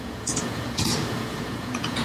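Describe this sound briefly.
A few faint, scattered clicks of a computer keyboard and mouse as text is edited in a document.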